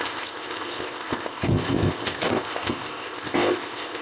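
Steady rain pattering, with a run of clicks and knocks from about one and a half seconds in as the travel trailer's entry door is unlatched and swung open.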